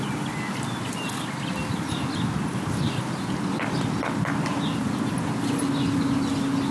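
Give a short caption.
Muffled hoofbeats of a ridden horse moving over soft dirt footing.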